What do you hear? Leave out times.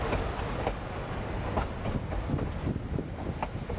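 Narrow-gauge train heard from aboard, with the steady rumble and clatter of its wheels on the rails.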